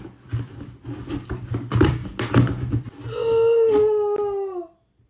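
A cardboard box and its packing being handled and opened, with crackling and sharp clicks for about three seconds. Then a woman's long 'ohh' of surprise, falling in pitch, before a sudden cut to silence.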